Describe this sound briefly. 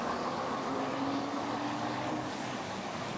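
Vintage bus driving past close by, its diesel engine running under steady road and traffic noise.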